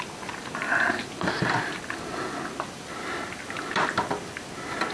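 Silicone spatula scraping a thick, creamy chicken and green bean mixture out of a glass bowl into a foil baking pan: soft wet squelches and scrapes, with one sharp knock about four seconds in.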